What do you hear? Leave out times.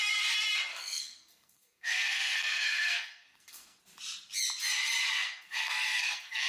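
A parrot screeching loudly.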